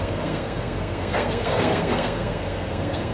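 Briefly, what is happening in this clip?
Steady low hum of running shop machinery, with a few light clicks and knocks from items being handled on the bench.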